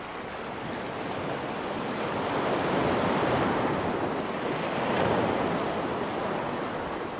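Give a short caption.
Sea waves washing onto the shore. The rush swells and fades in several surges.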